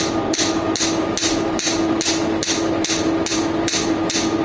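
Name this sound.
tattoo-removal laser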